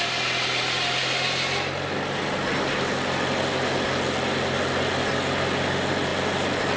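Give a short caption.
A sawmill's large circular saw cuts through a log on the carriage.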